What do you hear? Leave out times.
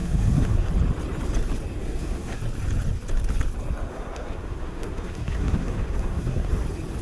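Wind buffeting a helmet- or chest-mounted action camera's microphone on a fast mountain-bike descent, over the rumble of knobby tyres rolling on packed dirt. Frequent short knocks and rattles from the Commenal Meta TR trail bike's frame and suspension as it runs over bumps and berms.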